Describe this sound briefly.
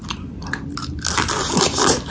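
Close-miked eating of shrimp and catfish: wet chewing, biting and lip smacks, with many irregular clicks and crunches.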